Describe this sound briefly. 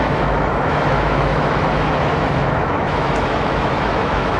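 Steady city ambience at night: an even, continuous hiss over a low rumble of distant traffic.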